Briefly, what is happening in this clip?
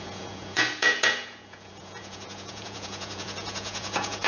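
Clinks and knocks of a whisk and utensils against a stainless-steel mixing bowl.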